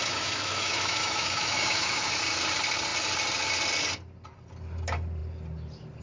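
Ryobi 18-volt cordless drill spinning a rusted carriage bolt against a hand-held hacksaw blade: a loud, steady metal-on-metal rasp for about four and a half seconds. Then it cuts off suddenly, leaving a much quieter low hum and a few clicks.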